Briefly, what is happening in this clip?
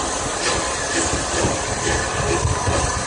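Steam hissing over the rumble and irregular clicks of a steam train's carriage moving slowly over the rails.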